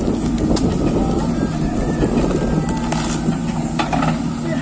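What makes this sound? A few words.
backhoe loader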